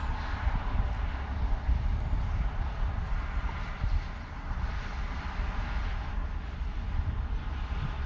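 Wind buffeting the microphone, over a steady distant rumble of traffic or engine noise.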